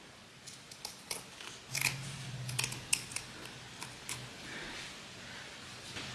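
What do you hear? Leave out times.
Fabric scissors cutting through upholstery fabric, trimming the excess off a sofa skirt's corner: a string of irregular snips and blade clicks.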